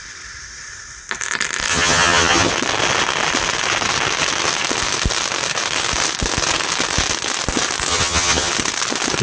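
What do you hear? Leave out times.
Weco Blue Star youth firework fountain.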